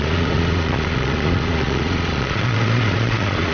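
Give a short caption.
Adventure motorcycle's engine running steadily at low road speed on a gravel climb, with a constant low hum and road and wind noise over it.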